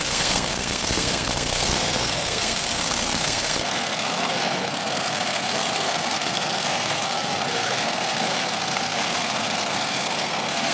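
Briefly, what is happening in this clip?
Multi-engine supercharged modified pulling tractor running hard down the track under load.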